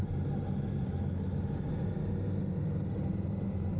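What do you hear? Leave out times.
Indian Scout motorcycle's V-twin engine running steadily while cruising, with small shifts in pitch as the throttle changes.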